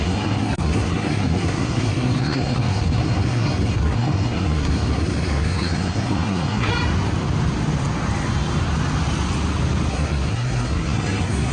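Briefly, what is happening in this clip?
Steady city road traffic rumble with occasional short vehicle horn toots.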